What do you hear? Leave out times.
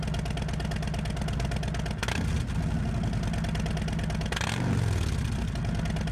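2017 Harley-Davidson Street Glide's Milwaukee-Eight V-twin breathing through SVT Boneshaker slip-on megaphone mufflers on stock headers.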